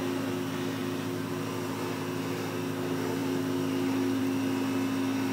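A faint, steady low hum of several held tones over a light hiss.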